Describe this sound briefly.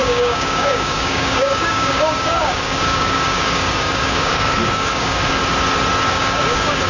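Steady shipboard machinery drone on a destroyer's deck, holding a few constant tones throughout.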